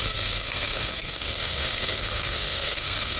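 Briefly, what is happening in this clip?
Chopped onion going into hot oil with frying diced salami in a stainless steel pot.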